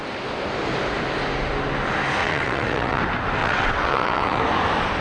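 Aircraft engine noise of a plane passing, swelling steadily and loudest near the end before it starts to fade.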